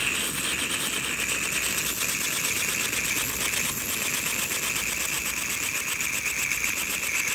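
Handheld liquid nitrogen cryospray unit hissing steadily as its jet freezes a skin mass through a cone guard, with a fast flutter in the hiss. This is the 15 to 20 second freeze of a cryotherapy cycle.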